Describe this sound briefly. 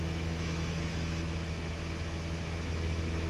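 Cabin of a 1961 Piper PA-22-108 Colt in flight: its four-cylinder Lycoming O-235 engine and propeller droning steadily at cruise-climb power.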